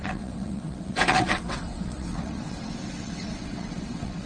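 JCB 3DX backhoe loader's diesel engine running steadily while it works the backhoe arm, with a short burst of clattering about a second in as soil and stones fall from the bucket into a tractor trolley.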